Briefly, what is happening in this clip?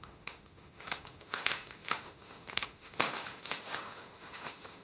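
Plastic document folders crinkling and rustling as they are handled, in irregular bursts of crackling.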